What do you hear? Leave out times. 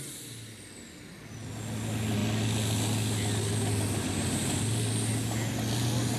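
International Harvester pulling tractor's diesel engine running hard under load as it drags a weight-transfer sled, with a high whistle above the engine note.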